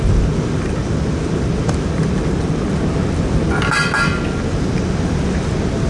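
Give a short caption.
Steady low rumble of typhoon wind buffeting the microphone.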